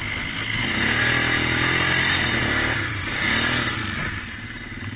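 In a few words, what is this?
ATV engine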